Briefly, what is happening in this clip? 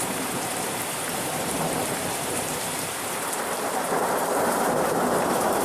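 Steady rain falling through a thunderstorm, with rolling thunder coming in long swells that build and fade.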